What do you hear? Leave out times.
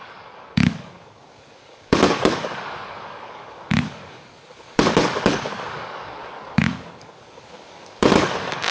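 500-gram consumer fireworks cake firing.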